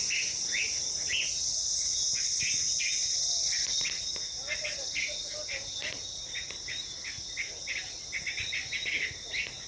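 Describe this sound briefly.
Insects calling: a steady high buzz over a rapid run of chirps.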